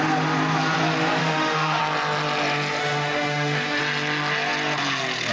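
Car engines held at high revs during a drag race, a steady droning note whose pitch falls near the end.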